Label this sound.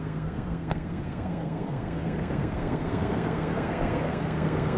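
ocean waves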